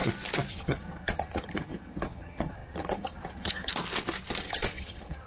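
Plastic shrink-wrap being torn and crinkled off sealed boxes of baseball cards, with irregular sharp crackles and taps of cardboard being handled.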